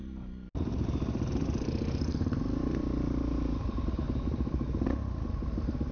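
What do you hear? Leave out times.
Supermoto motorcycle engine running under way, recorded on the rider's helmet camera, with steady road and wind noise.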